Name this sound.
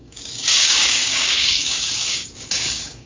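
aluminium foil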